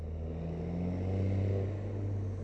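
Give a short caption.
Diesel engines of Peterbilt 379 semi trucks pulling heavy loads, their note repeatedly climbing and dropping back as they work up through the gears. Loaded rigs pass close by.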